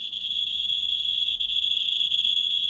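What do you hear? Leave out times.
Piezo buzzer wired into a K-II EMF meter sounding a steady high-pitched tone as the meter picks up the field of a fluorescent tube.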